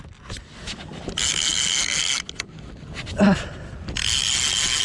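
Conventional fishing reel's drag screaming as a hooked fish pulls line off the spool, in two runs of about a second each.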